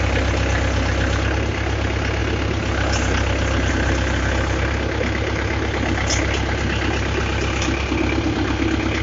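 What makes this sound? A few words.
backhoe engine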